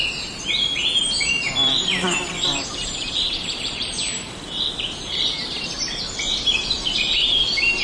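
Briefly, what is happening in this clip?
A dense chorus of many small birds chirping and calling over one another.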